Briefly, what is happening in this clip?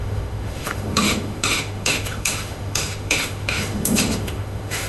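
Metal chopsticks clicking and scraping against a plate in many quick sharp taps as leftover noodle bits are picked up, with chewing between them.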